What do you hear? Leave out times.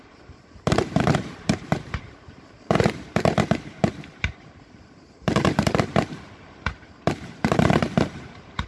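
Daytime aerial firework shells bursting overhead, each breaking into a rapid cluster of sharp bangs and crackles.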